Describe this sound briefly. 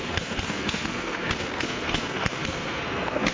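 Gunfire: about a dozen sharp shots cracking out at irregular intervals, over a dense background of shouting and street noise.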